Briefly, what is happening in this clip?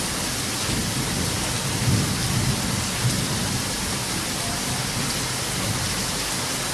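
Heavy rain falling steadily in a thunderstorm.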